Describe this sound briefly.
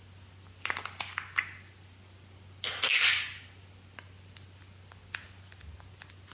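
A small plastic tub being handled and opened.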